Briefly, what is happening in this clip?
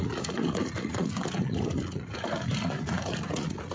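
Wind buffeting the microphone and sea noise around a small open boat, an irregular low rumble that rises and falls, with scattered light knocks from fishing line and fish being handled in the aluminium hull.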